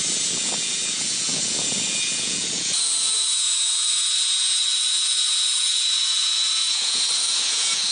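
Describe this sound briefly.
Angle grinder grinding the steel cooling-fan blades of an electric motor armature: a steady hissing grind of abrasive disc on metal, in several separate passes.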